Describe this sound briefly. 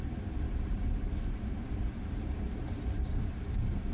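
Inside a moving vehicle's cab while driving on beach sand: a steady low rumble of engine and tyres, with a few small clicks and rattles from loose things in the cab.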